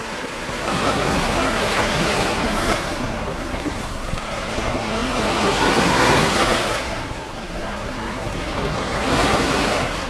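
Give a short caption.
Small waves breaking and washing up a sandy beach.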